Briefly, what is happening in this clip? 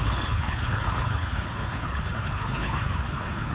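Motor scooter riding at low speed.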